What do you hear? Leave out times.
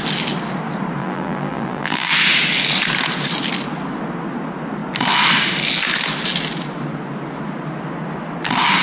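Footsteps crunching over rubble and debris.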